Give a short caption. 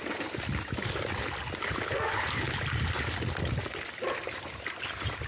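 Water trickling and splashing as wet, freshly netted fish are handled and scooped, with scattered sharp knocks.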